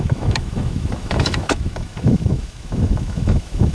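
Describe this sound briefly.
Wind buffeting the camera microphone in irregular gusts.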